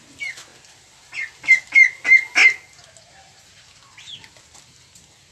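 Half-grown Pekin ducklings peeping: short, high calls, a quick run of about five in a row from about one to two and a half seconds in, with a few fainter single peeps before and after.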